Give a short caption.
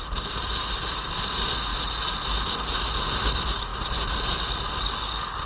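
Kawasaki Versys-X 250 parallel-twin motorcycle riding in traffic, picked up by a helmet-mounted camera: steady engine noise mixed with wind rushing over the microphone.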